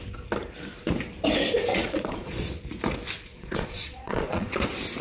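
Striped woven rug rustling and flapping as it is handled, shaken out and folded: a string of short, irregular swishes.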